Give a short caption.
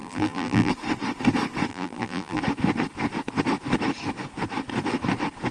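Wind and handling rumble on a hand-held action camera's microphone while running: a steady, uneven rumble with many quick jolts in loudness.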